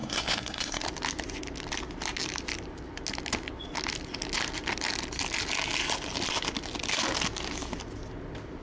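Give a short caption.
Plastic wrapping crinkling and tearing as a sealed trading-card pack is opened by hand.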